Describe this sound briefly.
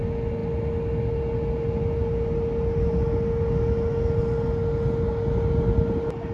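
A steady droning hum at one pitch, over low rumbling wind noise on the microphone.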